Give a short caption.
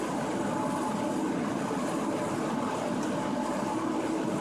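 Running noise inside the cab of a DB class 143 electric locomotive at speed: a steady rumble from the wheels on the track with a faint steady hum.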